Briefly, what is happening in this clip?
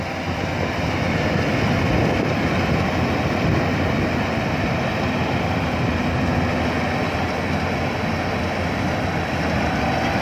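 Yanmar AW82V rice combine harvester working.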